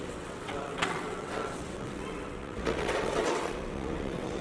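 Microwave oven door shut with a sharp click about a second in, then the microwave starts running with a low steady hum about three seconds in.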